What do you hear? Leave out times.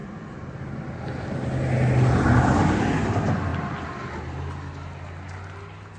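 A motor vehicle passing by.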